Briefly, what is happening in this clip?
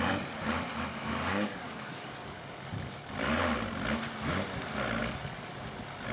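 Off-road 4x4's engine revving hard.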